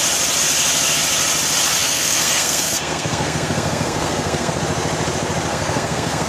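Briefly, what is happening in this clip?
Circular sawmill blade ripping gempol wood lengthwise into boards: a loud, steady whine and hiss of the saw in the cut.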